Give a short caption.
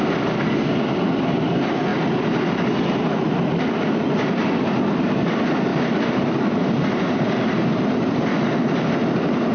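Keikyu commuter trains running through an underground station platform.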